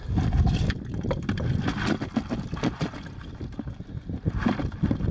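Wind buffeting the microphone with a low, uneven rumble, broken by scattered irregular clicks and rustles.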